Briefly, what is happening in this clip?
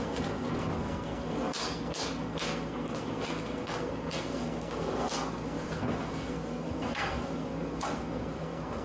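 Vinyl wrap film crackling and ticking in irregular sharp clicks as it is handled and pressed around the edge of a refrigerator door, over a steady low hum.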